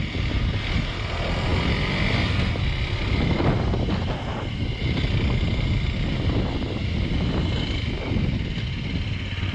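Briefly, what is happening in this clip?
Dual-sport motorcycle engine running under way over rough dirt and sand, mixed with wind noise on the microphone and repeated short knocks and rattles from the bike going over bumps.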